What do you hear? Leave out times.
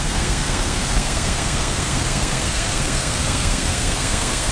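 Steady loud rush of a large waterfall in heavy, forceful flow, heard close to the falls.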